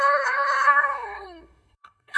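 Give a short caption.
A husky puppy howls: a few short starts.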